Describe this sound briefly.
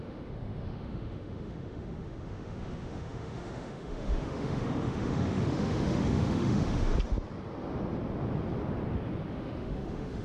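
Ocean surf breaking and washing over a shallow reef shelf.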